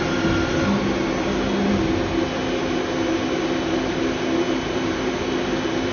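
CNC lathe with live tooling running: a steady machine hum with several held whining tones from its motors as the tool turret moves into position at the part. One lower tone drops out about two seconds in.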